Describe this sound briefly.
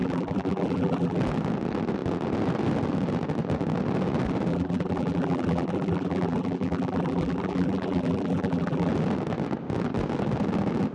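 Fireworks in a dense barrage.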